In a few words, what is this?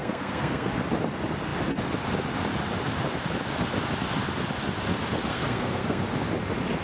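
ocean waves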